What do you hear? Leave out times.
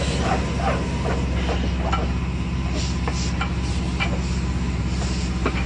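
Dryer vent cleaning equipment running: a steady rush of air over a low motor hum as a rotary brush on a flexible rod spins in an exterior dryer vent, blowing lint out. A quieter steady hum comes first.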